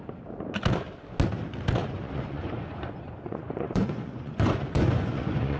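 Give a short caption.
Fireworks going off: a long series of sharp bangs at irregular intervals, about twenty in all, with rolling rumbling echoes between them.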